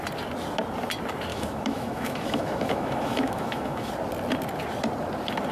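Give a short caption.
Sewer inspection camera's push-rod cable being pulled back out of the line.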